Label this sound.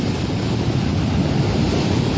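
ocean surf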